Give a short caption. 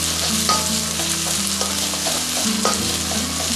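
Shredded cabbage, onion, green chilli and ginger stir-frying in oil on a high flame in a metal kadai: a steady sizzle, with a wooden spatula scraping through the vegetables and a few sharper knocks against the pan.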